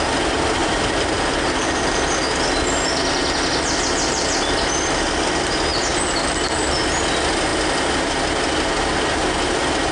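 Class 150 Sprinter diesel multiple unit standing at the platform with its underfloor Cummins diesel engines idling, a steady rumble and hum. A cluster of high chirps comes through in the middle.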